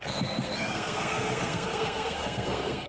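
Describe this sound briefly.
Power drill boring a 1-inch bit into wooden wall boards.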